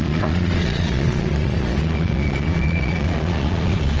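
Steady low rumble of passing road traffic, with a single light click about half a second in.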